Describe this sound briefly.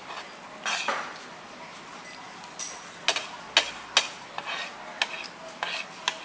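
Cutlery clinking and scraping against dishes in irregular sharp taps.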